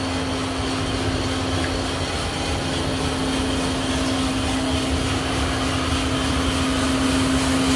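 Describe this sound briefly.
Coffed SR5 5 kg drum coffee roaster running, with a steady hum from its motor and fan under an even rushing noise.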